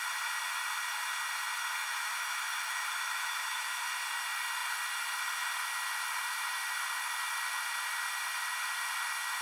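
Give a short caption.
Small high-speed power-tool motor running steadily, with a high whine over an airy hiss.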